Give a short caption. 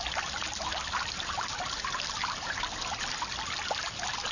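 Small garden pond fountain spraying fine jets of water that fall back onto the pond surface in a steady, even splashing trickle.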